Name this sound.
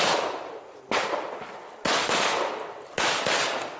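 pistol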